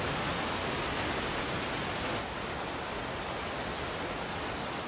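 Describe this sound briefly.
River rapids rushing.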